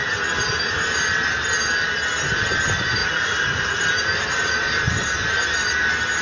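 Case IH Magnum 380 RowTrac half-track tractor driving slowly, with a loud, high, wavering squeal over a rough low rumble.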